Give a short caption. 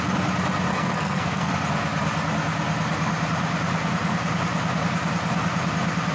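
A 2002 Honda Magna's 750 cc V-four engine idling steadily.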